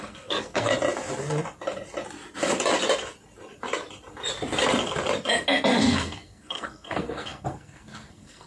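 Jewellery boxes and plastic packets being handled: irregular rustling and knocking with light clinks, in several bursts, the loudest about two and a half seconds in and around four and a half to five and a half seconds in.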